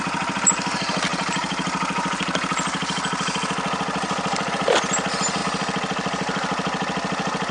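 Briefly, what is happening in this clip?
Trail motorcycle engine running steadily at low revs.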